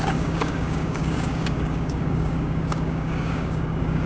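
Steady low hum of a car running, heard from inside its cabin, with a few faint clicks scattered through it.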